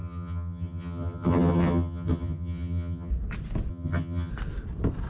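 Hollow knocks and light rattling of a moulded plastic cover panel being handled and pressed against a plastic toilet body, with a cluster of louder knocks about a second in and another thump near the end.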